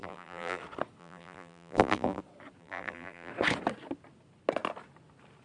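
Cardboard product boxes being handled and shifted about, with rustling and scraping and a few sharp knocks; the loudest knock comes about two seconds in.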